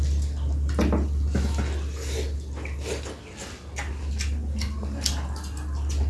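Eating by hand from steel plates: close chewing and smacking mouth sounds, with fingers squishing and scooping rice against the plate, as scattered short clicks over a steady low hum.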